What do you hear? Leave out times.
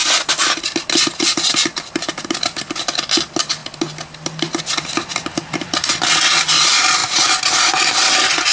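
Fingernails and fingertips scratching and rubbing across a polystyrene foam packing block.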